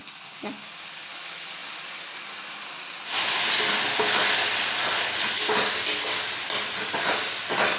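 Tomato puree and onions frying in hot oil in a metal kadai: a quieter steady sizzle at first, then from about three seconds in a louder sizzle as a steel ladle stirs the masala, scraping the pan with several sharp clinks.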